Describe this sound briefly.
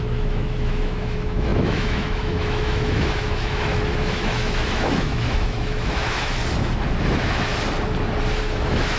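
Stabicraft 2050 Supercab boat running at slow cruise through choppy water: a steady engine drone with a constant thin whine, water splashing against the hull, and wind buffeting the microphone in gusts.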